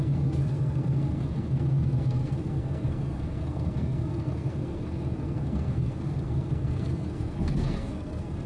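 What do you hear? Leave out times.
KiHa 40 series diesel railcar's engine idling steadily at a standstill.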